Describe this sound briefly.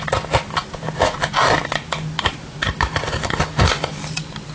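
Yellow plastic spatula scraping and breaking up a pressed-powder highlighter in its plastic compact, with irregular scratchy clicks and crumbling as the powder comes apart.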